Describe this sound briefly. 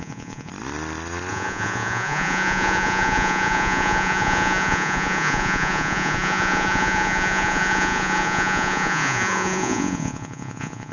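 Maruyama 32cc two-stroke brush-cutter engine running.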